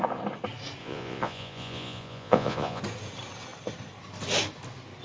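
Microphone handled as it is passed from one speaker to the next: a few soft knocks and rustles and a short hiss about three quarters through, over faint background ambience.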